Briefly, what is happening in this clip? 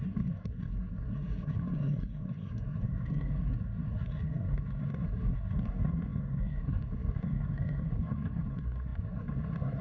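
Steady drone of a Piper PA-28-161 Warrior's four-cylinder Lycoming engine and propeller, heard inside the cabin in flight, with airflow noise.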